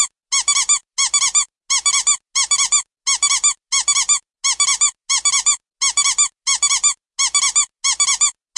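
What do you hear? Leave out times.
Squeaky toy squeezed over and over, giving shrill squeaks in quick pairs that repeat at a steady, even pace.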